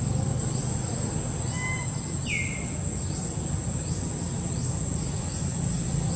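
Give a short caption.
Insects droning on one steady high pitch over a low background rumble.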